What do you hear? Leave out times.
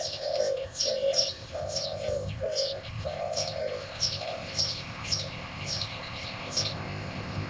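Wild birds chirping: many short, high chirps throughout.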